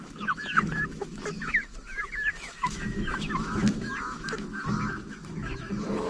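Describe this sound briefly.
A flock of chickens clucking and calling as they feed on banana stalk.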